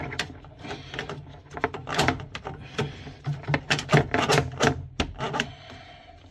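Steel drain snake cable being worked down a PVC kitchen sink drain pipe to clear a blockage: irregular scraping and rubbing, with many sharp clicks and knocks of the cable against the pipe.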